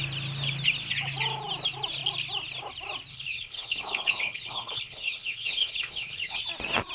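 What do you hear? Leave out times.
A flock of chickens clucking and calling over constant high-pitched peeping from young chicks.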